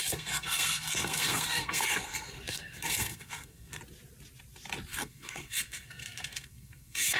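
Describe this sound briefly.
Pages of a paperback book being flipped and rubbed in short, irregular rustles.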